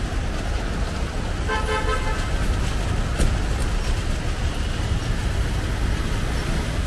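Steady low traffic rumble at a busy road kerb, with one short car-horn toot about one and a half seconds in and a sharp click a little after the middle.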